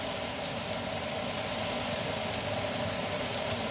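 Diced onion and garlic sizzling in oil in a stainless Instant Pot insert as they are stirred with a wooden spoon, over a steady mechanical hum.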